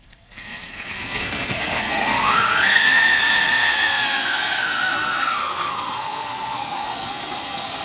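Damo Fireworks 'Angry Birds Sounds' ground fountain cracker: the fuse sputters briefly, then the fountain sprays sparks with a loud hiss. About one and a half seconds in, a siren-like whistle rises sharply, holds, then slowly falls in pitch.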